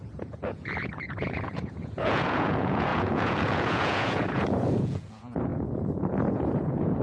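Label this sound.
wind noise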